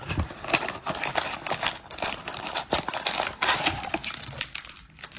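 Wrappers of trading card packs crinkling as the packs are pulled out of a cardboard blaster box, with the cardboard flap rustling. Irregular crackles throughout, easing briefly about four and a half seconds in.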